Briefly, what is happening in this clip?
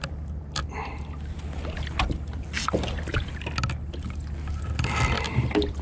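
Fishing tackle and kayak being handled while a fish is reeled up to the kayak: many small clicks and knocks over a steady low rumble.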